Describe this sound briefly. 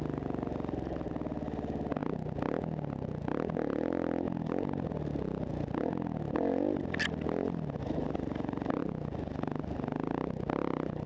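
Honda CRF150F dirt bike's single-cylinder four-stroke engine revving up and down with the throttle while riding over rough brushy ground, with repeated clatters and scrapes.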